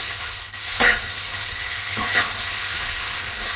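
Steel spatula stirring and scraping potato cubes and soya chunks through thick masala in a kadhai, over a steady sizzle of the masala frying in oil. A few sharp knocks of the spatula on the pan come through, the loudest about half a second in.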